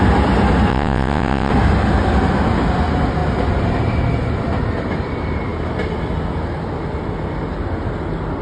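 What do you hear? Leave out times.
Electric commuter train running past.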